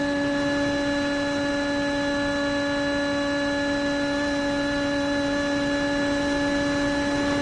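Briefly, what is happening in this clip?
Radio-controlled model jet's motor and propeller running at a steady pitch during flight, recorded from a camera on the airframe, with rushing wind noise.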